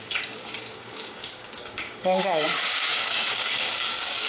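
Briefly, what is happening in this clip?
Hot oil with tempering spices sizzling quietly in an aluminium pressure cooker, with faint crackles.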